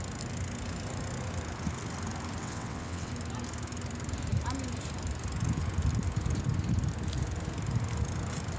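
Low, uneven outdoor rumble of a moving phone microphone following a bicycle ride, with a few faint clicks, growing bumpier from about five seconds in.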